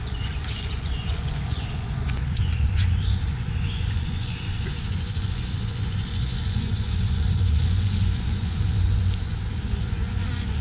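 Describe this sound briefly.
Honeybees buzzing around the entrance of a plastic Apimaye hive, over a steady low rumble.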